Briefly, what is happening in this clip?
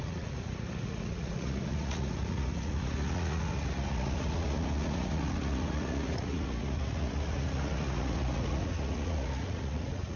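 Motor scooter running while it is ridden along a wet concrete path, its engine mixed with a heavy, uneven rumble of riding noise.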